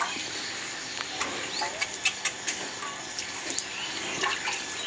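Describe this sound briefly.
Hand-milking a water buffalo.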